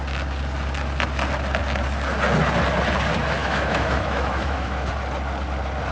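Takeuchi TL130 compact track loader's diesel engine running steadily with a low drone as the machine drives across packed snow under load, with scattered clicks from the machine and its tracks.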